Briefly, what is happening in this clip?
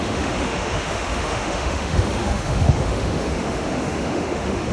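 Small waves breaking and washing up a sandy beach, a steady wash of surf.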